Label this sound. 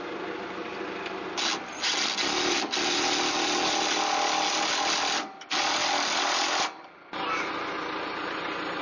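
impact wrench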